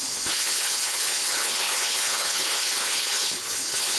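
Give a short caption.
Small domestic air plasma cutter with a PT31 torch cutting a circle through steel sheet.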